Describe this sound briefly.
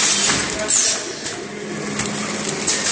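Automatic L-type shrink-wrap sealer running: a steady machine hum.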